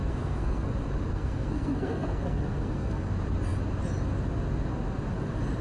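Steady outdoor ambience with a low, even rumble, with faint voices in the background.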